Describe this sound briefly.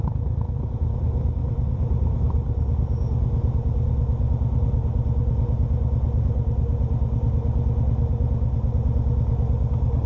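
ATV engine running under the camera, a dense low rumble at steady throttle.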